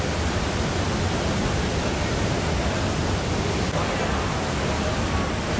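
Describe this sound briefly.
Waterfall in spate after heavy cyclone rain, a loud, steady rush of falling floodwater.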